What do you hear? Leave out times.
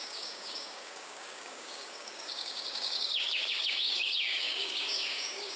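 Songbirds singing in a forest.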